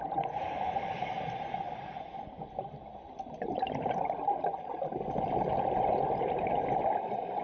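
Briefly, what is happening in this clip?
Scuba diver's exhaled bubbles gurgling and rushing past the microphone in several long bursts, with quieter breaks between breaths, and scattered sharp clicks.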